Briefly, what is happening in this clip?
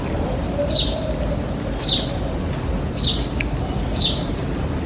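A bird chirping over and over.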